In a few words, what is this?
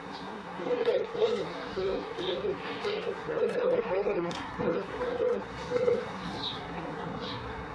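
dove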